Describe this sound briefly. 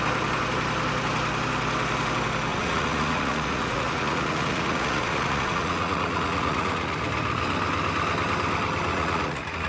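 A 7.3-litre turbo IDI diesel V8 in a '94 Ford F-350 tow truck idling with diesel clatter.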